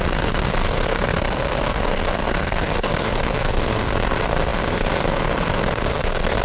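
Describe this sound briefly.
Electric ducted fan of a radio-controlled jet, heard from its onboard camera.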